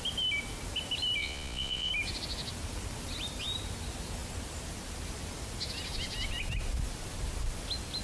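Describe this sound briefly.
Small birds chirping and trilling on and off, short high notes and quick trills, over a steady low rumble.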